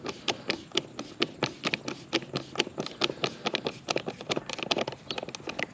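Hand screwdriver driving the cover screw into the threads of a GFCI receptacle. It makes a quick, even run of sharp clicks, about five or six a second, that thins out near the end.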